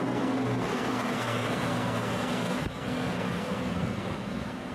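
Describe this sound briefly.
A motor vehicle passing along the street.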